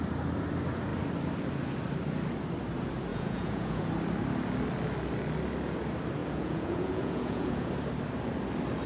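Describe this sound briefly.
Steady city street traffic noise heard from above, with a murmur of voices and occasional short horn toots.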